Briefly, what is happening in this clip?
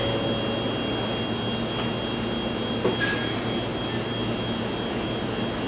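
Electric train standing at the station with its on-board equipment running: a steady hum with a thin high whine.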